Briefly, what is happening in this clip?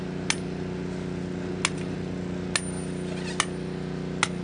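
Heavy-equipment diesel engine running steadily.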